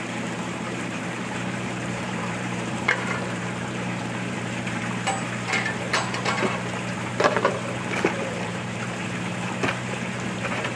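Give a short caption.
Rake scraping and spreading gritty Aquaphalt cold-patch asphalt mix across a pothole, with more mix tipped in from a plastic bucket: scattered scrapes and clicks.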